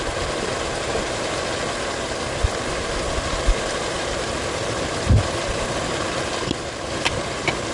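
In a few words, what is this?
frying food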